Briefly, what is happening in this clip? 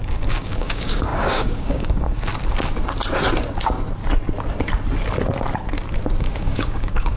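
Close-miked biting and chewing of egg tarts: repeated irregular crunches of the pastry crust and wet mouth sounds of chewing.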